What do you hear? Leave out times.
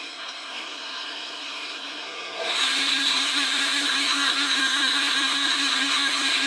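Surface grinder running.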